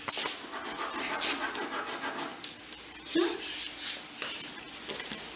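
Scratching and rubbing strokes of a drawing stick on a large sheet of paper, in short irregular passes, with one louder short rising squeak about halfway through.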